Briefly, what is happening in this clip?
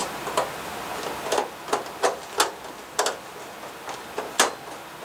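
Hand screwdriver driving a screw into the sheet-metal junction box cover of a baseboard heater.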